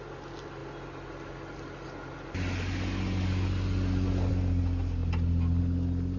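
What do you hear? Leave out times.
Jeep Wrangler engine crawling over a rocky trail in four-low, first gear.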